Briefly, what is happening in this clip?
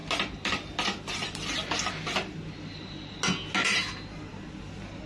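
Metal spoon stirring yogurt and lemon juice in a stainless steel bowl, clinking and scraping against the sides in an irregular run of strokes.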